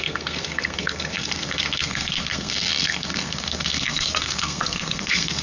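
Crumbed prawns deep-frying in hot oil in a cast-iron camp oven: a dense, steady sizzle of quick crackles and pops, briefly louder and hissier about two and a half seconds in.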